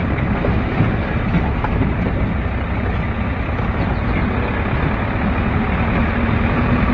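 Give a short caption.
Truck engine heard from inside the cab while driving, with road noise.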